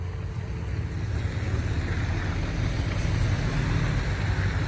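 Traffic on a slush-covered road: tyre hiss swelling as a vehicle draws closer, over a steady low rumble.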